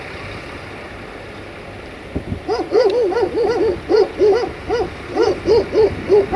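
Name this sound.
dog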